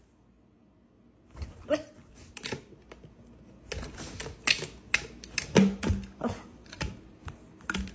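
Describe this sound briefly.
A plastic water bottle clicking and crinkling while a pug paws at it.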